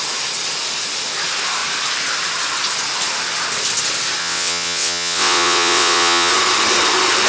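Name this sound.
shower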